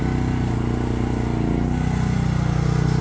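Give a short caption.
Briggs & Stratton 13.5 horsepower engine of a 1-ton mini excavator running steadily while it digs, with small shifts in its note as the boom and bucket work.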